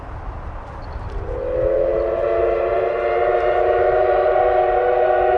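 Steam locomotive whistle blowing one long chord of several tones, coming in about a second in, swelling at first and then held steady.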